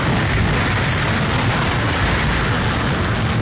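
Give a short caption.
Hurricane wind and driving rain, a loud, steady rush with a deep rumble from the wind buffeting the microphone.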